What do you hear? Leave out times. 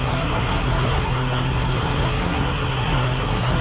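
Truck engine running.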